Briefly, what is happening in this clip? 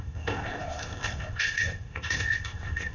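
Small metal parts clicking and tapping as the carburetor and its adjusting needles are fitted by hand onto an old Jonsered 80 chainsaw.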